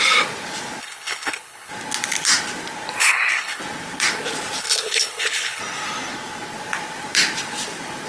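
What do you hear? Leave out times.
Pressure flaking with a hand-held notching tool on a stone edge: sharp clicks and snaps at irregular intervals as small flakes pop off while notches are pressed into a denticulate, with a couple of short scraping sounds between.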